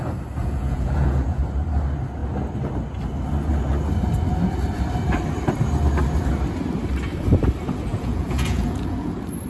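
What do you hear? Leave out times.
Tram passing close by, its wheels rumbling and clicking on the rails.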